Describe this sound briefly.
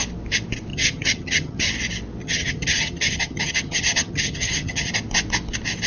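Pencil lead scratching across paper in a quick, uneven run of short strokes, as in handwriting, starting a moment in.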